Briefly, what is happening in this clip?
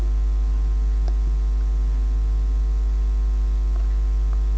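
Steady low electrical mains hum with a row of fainter, higher steady hum tones above it, unchanging throughout.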